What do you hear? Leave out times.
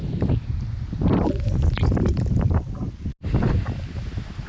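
Strong wind buffeting a GoPro's microphone: a gusty, uneven low rumble with scuffs of the camera being handled.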